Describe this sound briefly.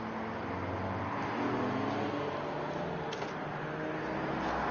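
Steady outdoor background noise with the hum of a motor vehicle engine, its pitch shifting slightly.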